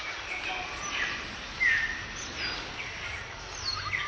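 Birds chirping now and then: short, separate falling and curving calls over a steady background hiss.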